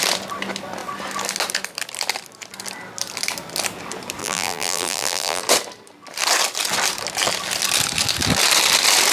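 Clear plastic seal wrap being peeled off a cardboard box and crumpled in the hands: an irregular run of crinkling and crackling, with a short pause a little past the middle and louder toward the end.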